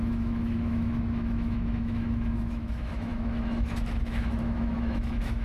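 GEU-40 diesel-electric locomotive running as the train rolls into a station: a loud, steady low rumble with a constant hum, and a few sharper rattles in the second half.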